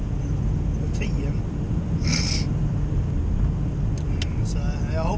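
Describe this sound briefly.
Car interior while driving: steady low road and engine rumble heard from inside the cabin, with a few brief, sharper higher-pitched noises scattered through it.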